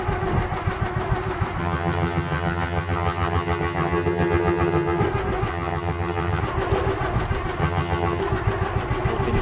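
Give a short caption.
Outrigger boat's engine running steadily, with a rapid, even firing beat and a constant hum.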